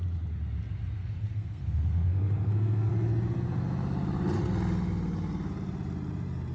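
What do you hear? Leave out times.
1997 Camaro Z28's LT1 V8 running loud through open headers as the car drives slowly past and pulls in to park.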